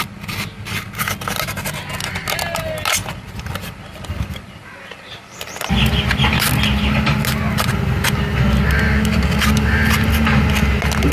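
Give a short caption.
Utility knife cutting into a thin plastic drink bottle: scattered sharp clicks and crackles of the plastic as it is cut and handled.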